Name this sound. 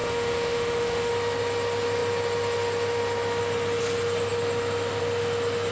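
electrical hum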